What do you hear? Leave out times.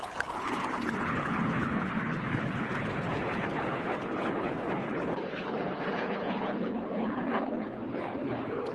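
Jet noise from Red Arrows BAE Hawk T1 jets, each powered by a single Adour turbofan, flying the display: a steady rushing noise.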